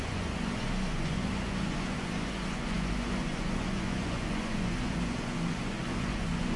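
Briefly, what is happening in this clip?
Heavy rain hissing steadily over a deep, steady rumble.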